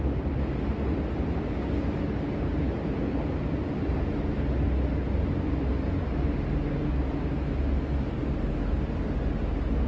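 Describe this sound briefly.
Steady low rumble and hum of a long escalator running, mixed with traffic noise.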